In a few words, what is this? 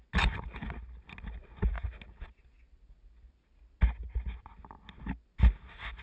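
camera handling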